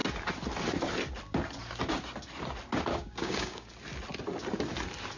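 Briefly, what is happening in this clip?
Irregular knocks and thuds with rustling, from a phone being handled around a fabric bag, several louder knocks scattered through.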